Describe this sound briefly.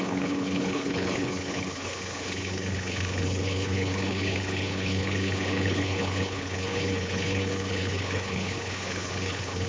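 Gasoline walk-behind rotary lawn mower, its small single-cylinder engine running steadily while cutting grass.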